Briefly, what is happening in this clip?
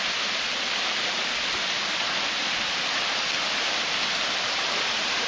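Shallow river water rushing over a stony riffle: a steady, even rush with no breaks.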